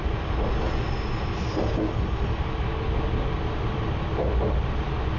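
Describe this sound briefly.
Amagi Railway diesel railcar running along jointed track, heard from the cab.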